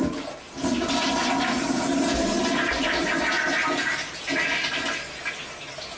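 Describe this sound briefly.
Toilet flushing.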